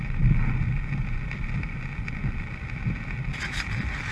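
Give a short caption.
A car driving through a heavy rainstorm, heard inside the cabin: steady rain on the roof and windshield over tyre and road noise on the wet road, with a low rumble beneath.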